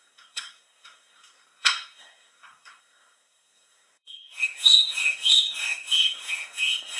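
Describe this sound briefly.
A few light clicks and one knock.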